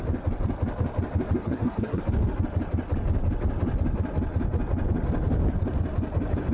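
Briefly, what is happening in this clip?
Small engine of an outrigger fishing boat running steadily and loud, with a fast even beat, the hull pushing through choppy water.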